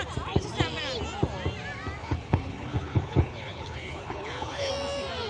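Fireworks going off in a string of irregular sharp pops and bangs, over the chatter of a crowd of onlookers.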